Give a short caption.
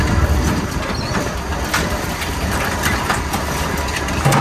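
Crab workboat's engine running steadily underway.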